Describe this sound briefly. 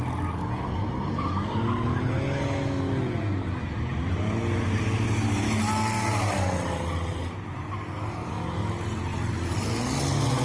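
Race car engines running around a short oval, their pitch rising and falling several times as cars speed up, lift and pass.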